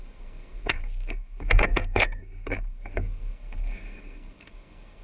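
Mosin–Nagant bolt-action rifle: one sharp crack about half a second in, then a quick run of four or five metal clicks and clacks as the bolt is worked, and a couple more handling knocks.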